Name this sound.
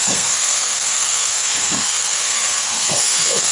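frying food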